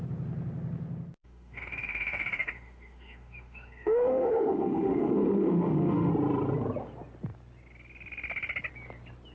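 A tiger roars once: a loud roar about three seconds long, starting about three and a half seconds in and falling in pitch. Shorter high-pitched calls come about one and a half seconds in and near the end, over a steady low hum.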